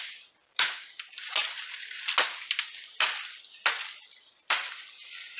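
A hatchet chopping wood: seven sharp blows, a little more than one a second, stopping about four and a half seconds in.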